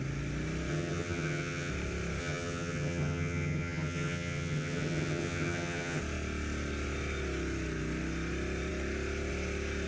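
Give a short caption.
Polaris Sportsman 1000XP ATV's twin-cylinder engine running under throttle while riding, its pitch rising and falling over and over as the throttle is worked on and off.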